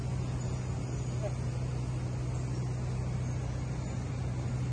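A steady low mechanical hum, like a running motor or engine, over a constant background noise.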